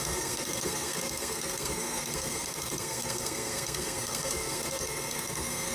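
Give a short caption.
KitchenAid stand mixer running steadily at medium-high speed, its flat beater churning a thick, sticky gum-paste mixture in the steel bowl.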